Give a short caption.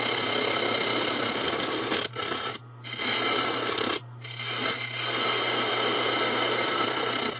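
A turning tool cutting a spinning monkey puzzle wood blank on a Jet mini lathe. It starts as a rapid, rough scraping.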